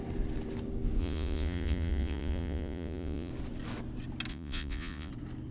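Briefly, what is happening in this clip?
Steady hum of a distant engine, under low rumbling wind on the microphone.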